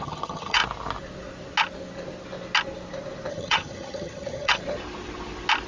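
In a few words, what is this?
clock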